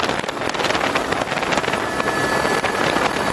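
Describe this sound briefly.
Helicopter in flight heard from on board: steady engine and rotor noise with wind rush.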